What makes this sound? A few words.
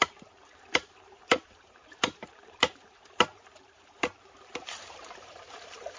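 bamboo, water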